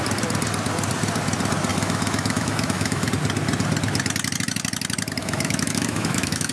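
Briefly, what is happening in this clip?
Motorbike engine running while riding slowly through dense street traffic, with heavy wind rush on the microphone.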